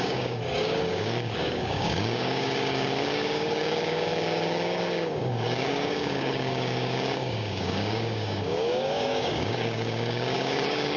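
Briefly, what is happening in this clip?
Demolition derby car's engine blaring through short open exhaust stacks poking up through the hood, close to the microphone, revving up and falling back again and again.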